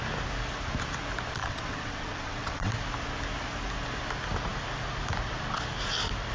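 Handling noise from a smartphone held close to its microphone: about seven sharp clicks and knocks, scattered irregularly, over a steady background hiss.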